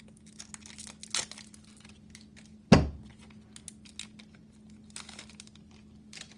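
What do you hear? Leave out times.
A foil-lined Magic: The Gathering booster pack wrapper being torn open and crinkled by hand, in irregular rustling spurts.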